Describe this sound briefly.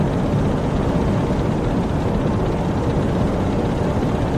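Diesel U-boat engine room with the submarine's diesel engines running steadily: a loud, constant drone with its weight in the low range and no change in pitch or level.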